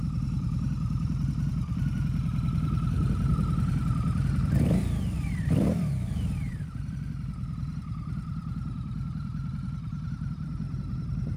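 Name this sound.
motorcycle engine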